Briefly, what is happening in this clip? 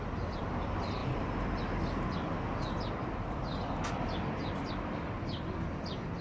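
Small birds chirping.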